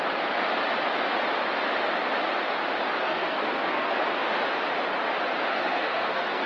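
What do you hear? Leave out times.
Ocean surf along a rocky coast, heard as a steady, even wash without distinct breaking waves.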